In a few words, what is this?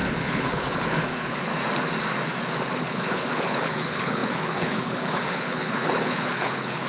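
wind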